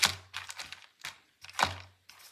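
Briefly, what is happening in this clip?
About a dozen irregular light clicks and knocks as dried black beans are pushed around a plastic tub with a wooden spoon.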